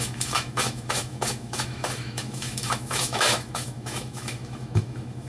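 A deck of reading cards being shuffled by hand: a quick run of card flicks and slides, with one louder snap about three and a half seconds in, thinning out near the end.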